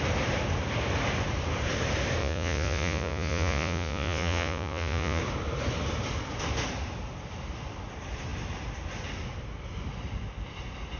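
Container freight train running past on a steel girder bridge: a loud rumble with the clatter of wheels over the rail joints. It drops off about six and a half seconds in, as the last wagon passes and the train moves away.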